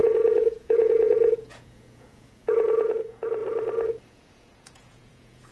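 Incoming video call ringing through computer speakers in a telephone-style double ring: two pairs of short trilling rings, each pair followed by a pause.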